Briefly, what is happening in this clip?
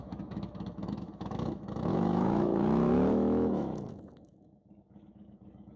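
Buell M2 Cyclone's air-cooled V-twin engine running.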